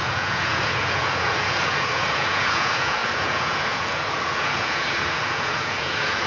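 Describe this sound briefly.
Jet engines of an Airbus A321 and a Boeing 777-300ER taxiing nose-on, a steady even rush at taxi power. It starts after a brief dead gap.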